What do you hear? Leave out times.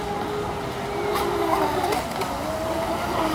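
Two radio-controlled speedboats running fast across a pond, their motors whining, with the pitch wavering up and down as the throttle changes.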